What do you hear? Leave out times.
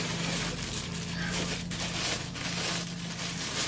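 Paper packaging rustling and crinkling in repeated handfuls as a wrapped item is pulled out of it.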